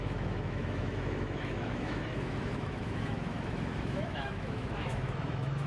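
A motor vehicle engine running steadily nearby, with people's voices in the background.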